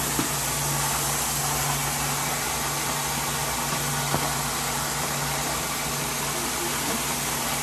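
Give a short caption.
A steady low hum under an even hiss, with a couple of faint knocks.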